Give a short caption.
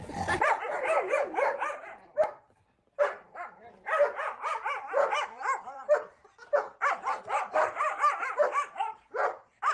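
A dog vocalizing in protest at a man: long runs of wavering, whining yips and grumbles in four stretches with short breaks, a protective, jealous display over its owner.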